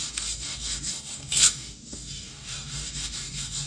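Hands rubbing together close to the microphone: a run of short scraping strokes, with one louder swish about one and a half seconds in and a sharp click near the end.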